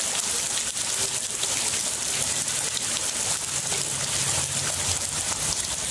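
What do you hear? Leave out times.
Heavy rain pouring onto a stone-and-brick ledge and splashing into pooled water on the ground.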